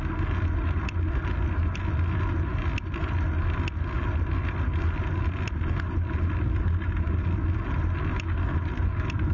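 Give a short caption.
Steady wind and road rumble picked up by a GoPro Hero 2 mounted on a moving bicycle's seat post, with frequent small ticks and rattles from the bumpy ride.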